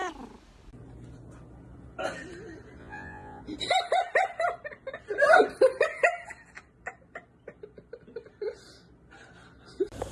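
A cat meows once, a drawn-out call rising and falling in pitch. A few seconds later comes a loud burst of laughter, followed by scattered rustles and clicks.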